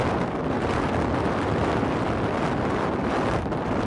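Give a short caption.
Strong wind buffeting the microphone in a steady roar, over the wash of sea waves breaking against rocks on the shore.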